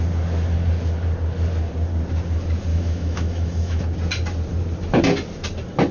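Steady low drone inside a moving Doppelmayr D-Line ten-seat gondola cabin travelling along its rope, with a few sharp knocks and clicks in the second half.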